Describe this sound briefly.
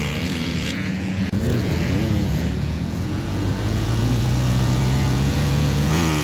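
Four-stroke motocross bike engine revved in short blips.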